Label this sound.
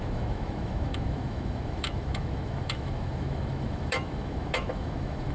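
clicks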